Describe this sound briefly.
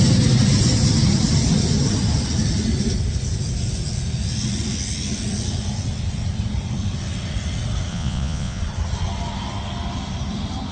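Piston aircraft engines.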